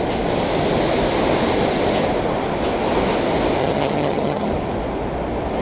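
Steady rushing of water pouring over a concrete spillway into churning whitewater below.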